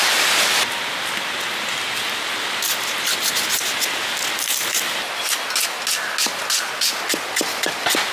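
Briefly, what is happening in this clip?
Kitchen knife chopping red onions on a wooden stump block.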